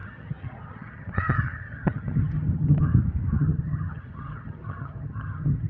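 Crows cawing: one loud call about one and a half seconds in, then a quick run of about seven short caws near the end.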